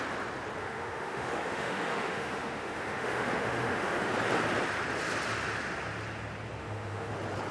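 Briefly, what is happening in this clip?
Small waves breaking and washing up a pebble beach.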